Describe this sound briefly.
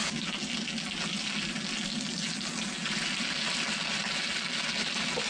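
Food frying in a pan: a steady sizzle with many small crackles and pops.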